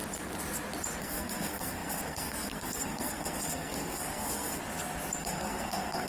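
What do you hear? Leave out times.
Marker writing on a whiteboard: faint, scattered squeaks and taps of the tip against the board, over a low room hiss.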